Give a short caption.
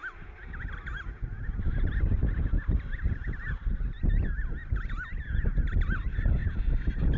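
Emperor penguin colony calling: a chorus of many short, high, warbling calls overlapping throughout.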